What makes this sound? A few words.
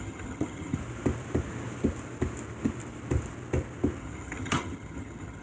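ink pad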